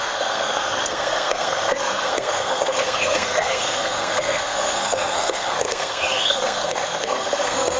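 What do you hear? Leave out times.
Outdoor ambience: a steady hiss with short chirps of birds now and then, over the light scraping of two forks shredding cooked food on a tray.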